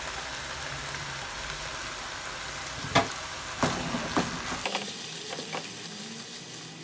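Chicken strips and onion frying in a nonstick pan with a steady sizzle while blended tomato is stirred in with a spatula, with a few knocks and scrapes between about three and five seconds in. The sizzle grows quieter over the last couple of seconds.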